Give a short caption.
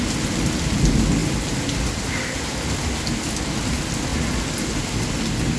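Heavy rain pouring steadily onto standing water and leaves. A few low rumbles swell up through it.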